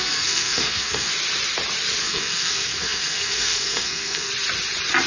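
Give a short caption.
Shrimp frying in butter in a pan, a steady sizzling hiss as they are stirred with a wooden spoon.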